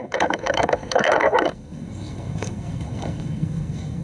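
Leather latigo strap of a western saddle being handled and pulled through the cinch's metal D-ring, a close run of scraping and clinking for just under two seconds while the cinch is tied. After that only a faint steady low hum remains.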